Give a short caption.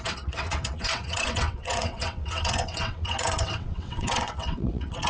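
Ratchet chain binder being cranked to tighten a tie-down chain: a few scattered clanks of chain and hardware.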